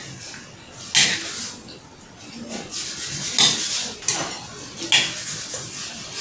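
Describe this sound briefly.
Metal spoon scraping and clinking against a glass bowl while stirring chicken pieces in marinade.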